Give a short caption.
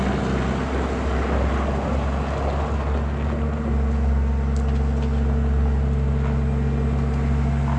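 Diesel engines of heavy construction equipment running steadily, the engine note shifting now and then.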